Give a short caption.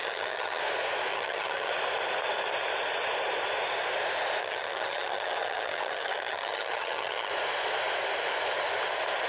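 Bat detector hissing steadily, with scattered clicks and ticks from bats echolocating as they hunt midges.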